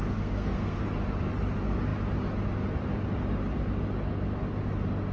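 Hot air rework station blowing steadily as a small chip is reflowed back onto a MacBook logic board: an even rush of air with a low hum under it.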